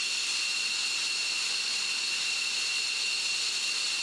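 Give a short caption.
Twin turbofan engines of an F-15 Eagle fighter jet running at low power on the ground, a steady high-pitched whine made of several tones.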